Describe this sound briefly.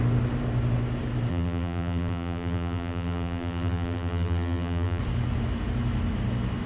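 Goodman GSH13 heat pump outdoor unit running in heat mode: a steady compressor hum under the rush of its condenser fan.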